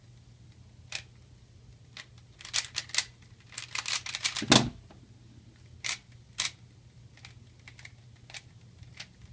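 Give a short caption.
Plastic 3x3x3 speedcube being turned fast during a speedsolve: runs of quick clicks and clacks as the layers snap round, broken by short pauses.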